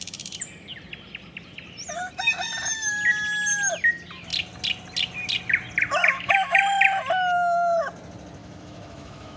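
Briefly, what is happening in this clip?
Chickens calling and small birds chirping around an outdoor cooking spot, with the sound breaking off abruptly at several edits.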